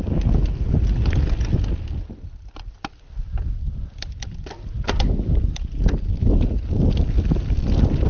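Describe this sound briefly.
Mountain bike descending a dirt forest trail: wind buffeting the camera's microphone and tyres rumbling over dirt and roots, with frequent knocks and rattles from the bike over bumps.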